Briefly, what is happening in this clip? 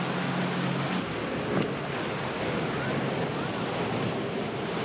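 Outboard-powered boats running at speed through choppy inlet water: a steady engine drone under wind buffeting the microphone and the rush of wake and waves.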